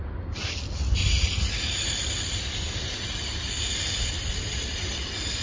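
Garden-hose watering wand switched on about a second in, its shower head spraying water onto a patch of lawn with a steady hiss.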